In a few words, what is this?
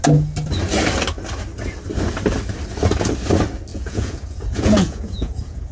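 handling sounds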